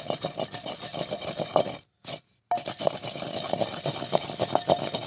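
Wooden pestle grinding wet melon seeds in a terracotta mortar: a fast, rhythmic run of knocks and scrapes of wood on clay. It drops out briefly a little after one and a half seconds in, then carries on.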